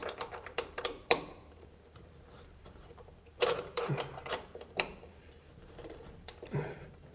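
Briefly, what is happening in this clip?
Irregular clicks and light knocks of cables and metal terminals being handled as wire ends are worked into a screw-terminal distribution block inside an electrical panel. They come in clusters with short pauses.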